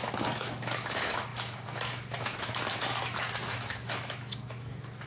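Paper fast-food bag crinkling and rustling as it is opened out and pressed flat by hand, a rapid run of crackles that dies down about four and a half seconds in.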